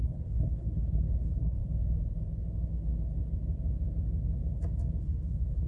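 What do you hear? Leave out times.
A steady low rumble inside a stationary car.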